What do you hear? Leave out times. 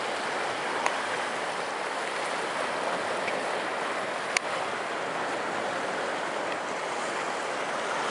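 Sea surf washing and breaking over rocks at the foot of a cliff.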